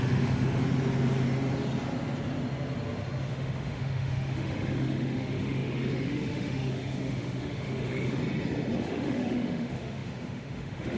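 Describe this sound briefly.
ZSSK diesel locomotive pulling away with a passenger train.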